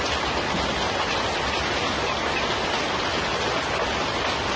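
Steady rain falling, an even hiss with a few faint drips.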